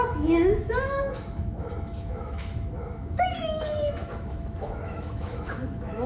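A dog giving short yips and whines during play, mixed with a woman's high-pitched excited praise, in three short flurries.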